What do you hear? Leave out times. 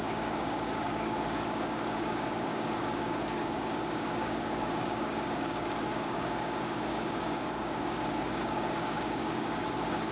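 Tractor-driven wheat thresher running at steady speed while cut wheat is fed into it: a loud, even mechanical drone with a constant hum that does not change.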